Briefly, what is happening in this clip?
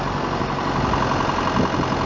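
John Deere 6420 tractor's four-cylinder turbo diesel engine running steadily at idle.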